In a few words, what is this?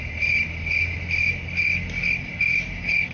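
insect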